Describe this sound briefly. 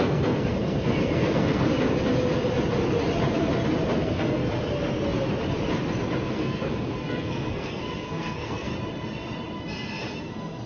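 R188 subway trains running on the rails: one pulls out past the platform.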